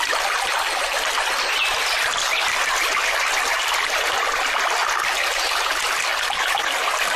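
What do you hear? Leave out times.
Shallow stream running over rocks: a steady, even trickling and babbling of water with no deep roar.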